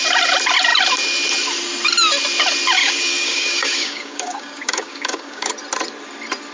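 A cleaver slicing boiled pork belly on a wooden cutting board. There are high squeaky scraping sounds in the first half, then a quick run of sharp knocks as the blade strikes the board.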